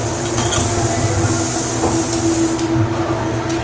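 Steady machine drone with a constant hum, and a few faint light clicks from a chrome P-trap drain pipe being handled and fitted.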